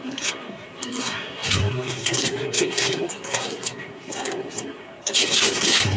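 Product packaging being handled: scattered light clicks and rustles, with a denser, louder burst of crinkling and clicking about five seconds in and a couple of soft thumps.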